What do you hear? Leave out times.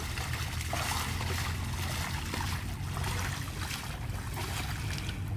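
Water buffalo wading through shallow water, its legs splashing again and again, over a steady low rumble.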